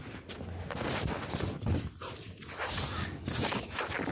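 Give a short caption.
Footsteps and cloth rustling as a phone is carried against clothing, with a few irregular knocks.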